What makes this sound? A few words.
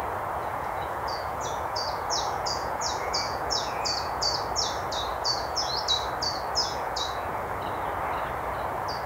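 bird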